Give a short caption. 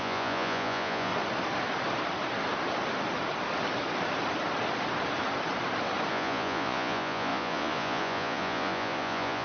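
Heavy rain falling on rainforest foliage: a loud, steady rushing hiss with no breaks.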